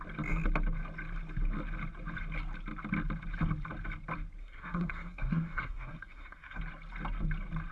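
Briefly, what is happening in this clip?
Naples Sabot sailing dinghy under way in light wind: a steady wash of water and wind around the small hull, with frequent small knocks and clatters from the boat and its gear.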